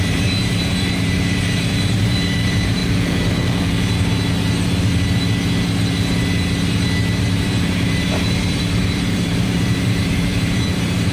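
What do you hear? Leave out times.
Handheld electric car polisher running steadily while buffing paint: a steady high motor whine over a low hum.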